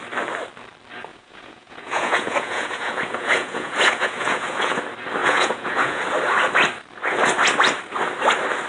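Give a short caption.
A kitten and a chihuahua scuffling on a fabric cushion: irregular scratching and rustling of paws and claws on the cloth.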